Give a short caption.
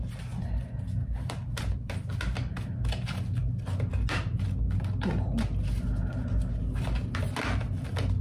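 A tarot deck shuffled by hand: a long run of soft card flicks and clicks.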